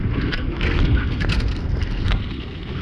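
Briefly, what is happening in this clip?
Wind rushing over an action camera's microphone and mountain-bike tyres rolling on a rough concrete road during a fast downhill run at about 30 km/h.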